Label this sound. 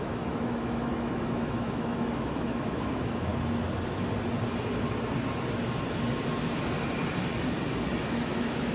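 bullet train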